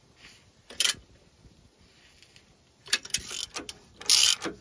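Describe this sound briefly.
Ratchet head of a torque wrench clicking in several short bursts as the rear shock absorber mounting bolts are tightened.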